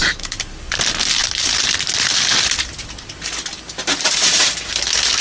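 Clear plastic bags around plastic model-kit runners crinkling as they are handled and lifted out of the box, with a sharp click about a third of half a second in.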